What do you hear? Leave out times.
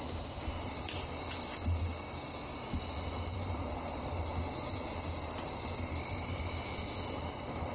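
Steady chorus of crickets and other insects: one continuous high trill.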